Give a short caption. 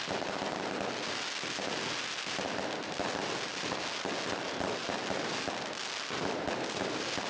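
Fireworks and firecrackers going off in a dense, unbroken barrage of overlapping bangs, pops and crackles.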